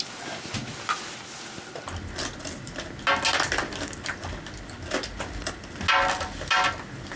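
Crayons clattering against each other and a clear plastic tub as a hand rummages through it: scattered small clicks and a few louder rattling bursts, the loudest about five and a half and six and a half seconds in.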